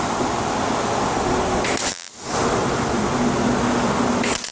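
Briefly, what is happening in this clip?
Millermatic 141 MIG welder laying short tack welds on thin sheet metal.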